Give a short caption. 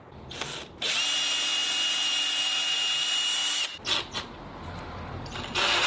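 Cordless drill/driver sinking a screw through plywood into the sled fence.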